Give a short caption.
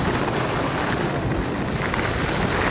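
Wind buffeting the microphone of a camera carried at speed down a ski slope: a loud, steady rushing rumble.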